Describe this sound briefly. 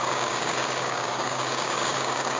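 Supercharged V8 of a Top Fuel dragster firing up.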